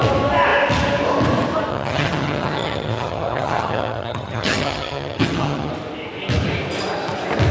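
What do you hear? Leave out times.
Indistinct voices echoing in a large sports hall, with a few sharp thuds of balls scattered through.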